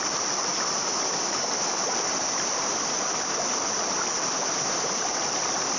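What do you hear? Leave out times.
Shallow mountain stream rushing over rocks and cobbles: a steady, even rush of water with no breaks.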